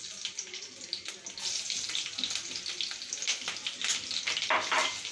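Slit green chillies sizzling in hot oil in a frying pan, a steady hiss with sharp crackles and pops throughout, the loudest pop a little before the end.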